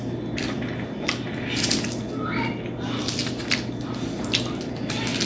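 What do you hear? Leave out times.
Close-up eating sounds: wet mouth smacks and clicks as French fries are chewed and fingers licked, with the crinkle of fast-food wrapper paper being handled.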